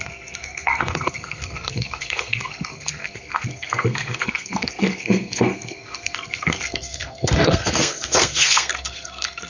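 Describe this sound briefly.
A small dog eating wet dog food chunks in gravy from a bowl: many small wet smacking and lapping clicks.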